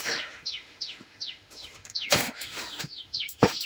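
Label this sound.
bird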